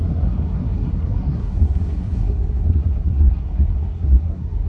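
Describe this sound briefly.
Steady low rumble of road noise inside the cabin of a moving Chevrolet Bolt electric car, with no engine sound.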